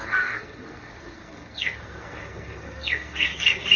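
A bird calling overhead: two quick high calls that drop steeply in pitch, one about two seconds in and one about three seconds in, then a fast run of short chirps near the end.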